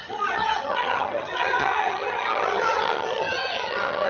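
Football spectators chattering, several voices overlapping, with no single clear speaker.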